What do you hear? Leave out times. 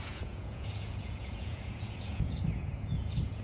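Outdoor background.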